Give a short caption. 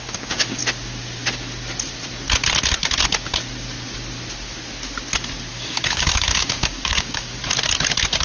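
Computer keyboard typing and mouse clicks, in two short flurries and scattered single clicks, over a steady low hum.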